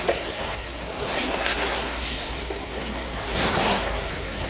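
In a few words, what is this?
boat wake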